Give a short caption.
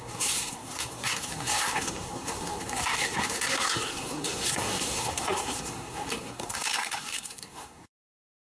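Pressed-steel parts of a 1960s Tonka toy truck clinking and scraping against a small metal prying tool and each other as they are taken apart: an irregular run of light metallic clicks and taps.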